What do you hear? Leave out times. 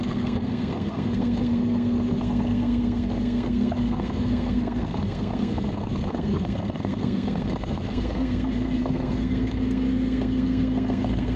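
Car engine and tyres heard from inside the cabin while driving on a wet road: a steady drone holding one pitch over a hiss of road noise.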